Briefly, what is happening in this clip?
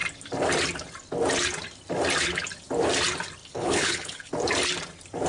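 Mueller Energy 8 kg top-load washing machine agitating a load of whites in its first rinse.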